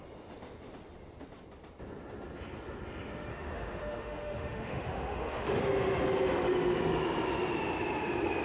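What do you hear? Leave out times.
London Underground Jubilee line train (1996 Stock) slowing down.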